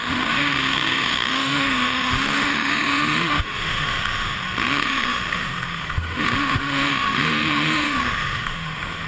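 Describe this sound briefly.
Dirt bike engine revving up and down as the rider works the throttle through the turns and straights, heard from the onboard camera.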